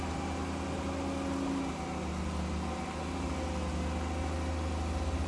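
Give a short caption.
An engine running steadily, a low hum with a few faint steady tones above it and no change in speed.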